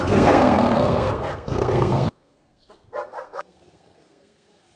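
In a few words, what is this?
animal roar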